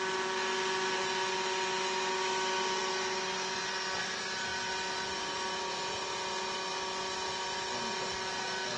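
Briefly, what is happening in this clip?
Grinding machine running, its spinning abrasive wheel grinding a metal workpiece held in a chuck and throwing sparks: a steady whine made of several held tones over a continuous hiss.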